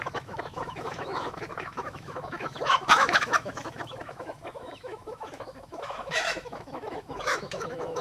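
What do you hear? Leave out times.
A flock of chickens clucking continuously as they feed, with many small clicks of beaks pecking at grain in a trough and a few louder, sharper calls scattered through.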